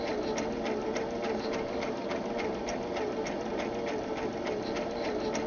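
Brother electric sewing machine running steadily: its motor hum under a rapid, even ticking of the needle, several stitches a second, as it sews carbon nanotube yarn from the bobbin into T-shirt fabric with cotton thread on top.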